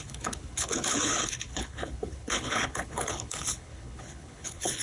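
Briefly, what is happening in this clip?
Scissors snipping through sketchbook paper: a faint, irregular run of short cuts, with the paper rustling as it is turned between snips.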